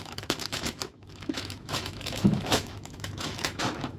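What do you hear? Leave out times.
Packaging on a toy box crinkling and tearing as it is pulled open by hand.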